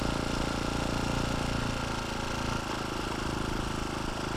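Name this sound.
motorcycle engine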